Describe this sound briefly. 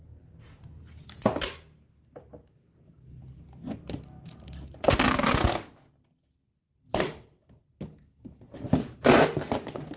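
Clear packing tape ripped off the roll in a series of short, noisy pulls and pressed down over a paper address label on a plastic fruit crate, with hands rubbing the paper and plastic between pulls.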